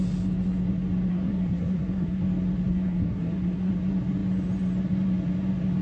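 5 kW Chinese diesel parking heater running just after lighting, its blower fan giving a steady hum with a constant low tone.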